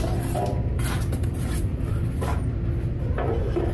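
Handling noises as a cardboard packing insert is pulled from an indoor grill's body and its metal drip tray is lifted out: a few soft knocks, scrapes and cardboard rustles over a low steady hum.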